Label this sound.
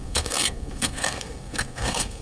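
clinking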